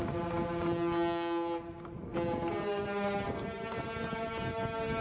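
Cruise ship's horn sounding two long blasts, the second longer than the first, with a short break between them.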